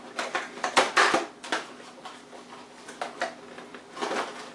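Clear plastic retail headphone box being handled and opened, its plastic shell and card insert crinkling and clicking in short irregular bursts.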